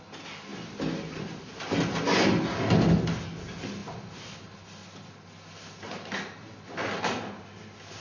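Rustling swishes of a rolled nylon sleeping bag being handled and lowered onto a wooden table, with a dull thump about three seconds in as it lands. A few shorter rustles follow as it is shifted on the tabletop.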